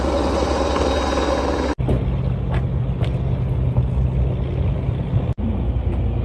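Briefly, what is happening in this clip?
Steady low rumble of a vehicle running, in three short clips cut together.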